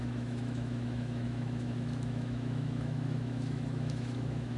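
Steady low electrical hum that does not change, with a few faint soft ticks from hands working a ball of soda bread dough.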